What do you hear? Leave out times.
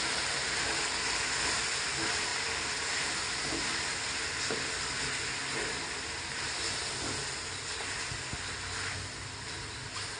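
Pressure-cooked chicken gizzards sizzling in hot oil in a large aluminium wok, just tipped in onto sautéed garlic and onion: a steady hiss that eases slowly.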